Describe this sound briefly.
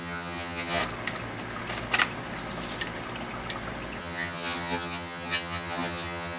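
Box cutter slitting the packing tape on a cardboard box.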